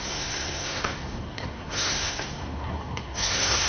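Lepin M motor (a Lego Power Functions copy) running a crane winch through plastic gears with a high gear whir, lifting a weighted bucket. It stops about a second in, runs in a short burst about two seconds in, and starts again at about three and a half seconds.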